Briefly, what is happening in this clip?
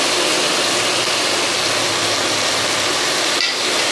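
Mushrooms, onion and tomato sizzling in ghee in an open pressure cooker: a steady frying hiss.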